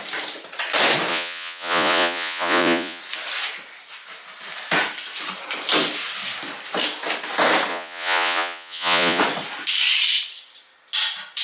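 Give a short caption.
A large cardboard box being opened by hand.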